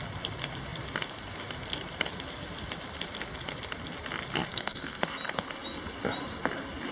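Meltwater dripping off a snow-laden roof: faint, irregular ticks and pattering, with a few faint high chirps about five seconds in.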